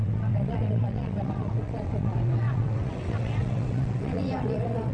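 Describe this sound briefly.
Several people talking in the background over a steady low hum.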